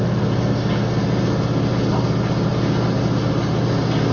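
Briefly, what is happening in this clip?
Clothes dryer running: a steady low hum and rumble that does not change.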